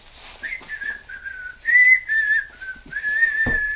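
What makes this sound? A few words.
whistling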